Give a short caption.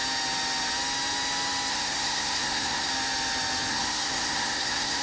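FPV racing quadcopter's electric motors whining at a nearly steady pitch as the drone lifts off and climbs.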